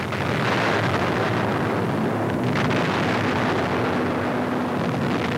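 Continuous loud roar of a bombing raid on an old 1940s newsreel soundtrack: bomb explosions and diving aircraft blended into one dense rumble, with a brief sharp crack about two and a half seconds in.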